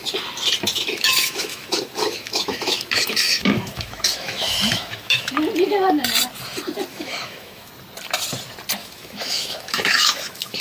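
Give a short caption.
Metal fork clinking and scraping against a plate as noodles are eaten, in short, irregular clicks.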